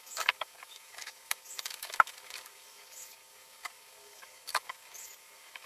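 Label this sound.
plastic parts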